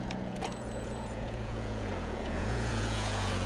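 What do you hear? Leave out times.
Steady wind and road noise on the camera microphone of a slow-climbing road bike, with a few low buffeting thumps.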